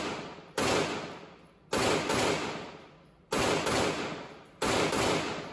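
Glock 43X 9mm pistol firing about eight shots, most in quick pairs roughly a third of a second apart, each shot ringing out in the reverberant indoor range lane. The last shot comes about five seconds in and its echo dies away.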